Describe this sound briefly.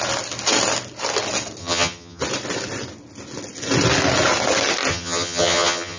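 Plastic stretch film being peeled off a cardboard record mailer and crumpled.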